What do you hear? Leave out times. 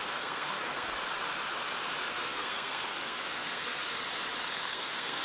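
Mist coolant sprayer on a milling machine hissing steadily as it blows an air-and-coolant mist at the cutter.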